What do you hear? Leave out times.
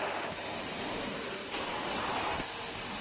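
Vacuum cleaner motor running with its floor head pushed back and forth over carpet and hard floor.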